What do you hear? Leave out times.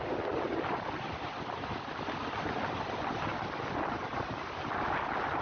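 Churning wake behind a ship's stern, the water rushing and foaming with an uneven surge, with wind blowing on the microphone.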